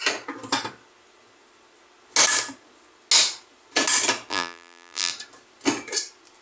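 Pliers clicking and knocking against metal parts inside a rice cooker's base, pressing in the stiff locking tabs of the thermostat sensor's cover. About ten short, sharp clicks come irregularly, with silence between them.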